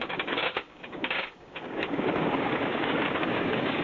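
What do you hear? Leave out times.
Intamin wooden roller coaster train being hauled up the chain lift hill, with a rapid, continuous clatter from the lift chain and anti-rollback ratchet.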